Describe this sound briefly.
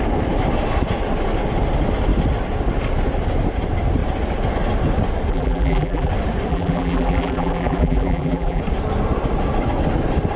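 Vintage BMT AB Standard subway car running along the tracks, heard from inside the car: a steady rumble and rattle of wheels on the rails and the car body.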